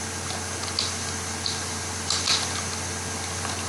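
A few faint, irregularly spaced keystrokes on a computer keyboard over a steady low hum.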